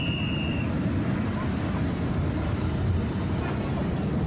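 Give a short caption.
Several vintage Harley-Davidson V-twin motorcycles running together at low speed in close formation, a steady engine rumble throughout.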